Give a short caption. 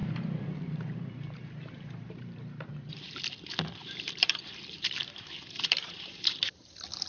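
Spinach leaves being swished and squeezed by hand in a metal bowl of water.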